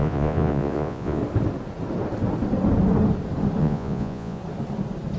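A thunderclap, then thunder rumbling and slowly fading over several seconds, with rain falling steadily.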